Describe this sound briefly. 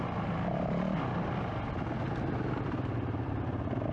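Enduro dirt bike engine running steadily through the whole stretch, with small rises and falls in revs as the bike picks its way along a trail, heard close up from the handlebars.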